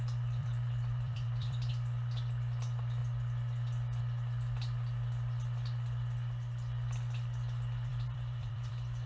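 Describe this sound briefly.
Steady low hum from a running dishwasher, heard from inside the tub, with scattered drips and small ticks of water.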